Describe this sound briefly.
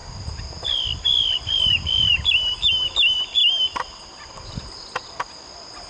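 Northern mockingbird singing: a varied string of phrases, each a quick run of the same note repeated several times.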